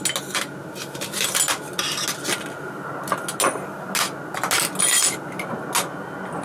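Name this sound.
fishing reel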